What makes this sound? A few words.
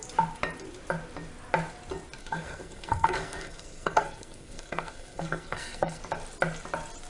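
spatula stirring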